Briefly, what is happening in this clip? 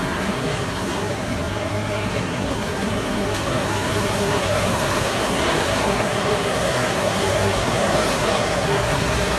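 Steady mechanical hum inside a car's cabin.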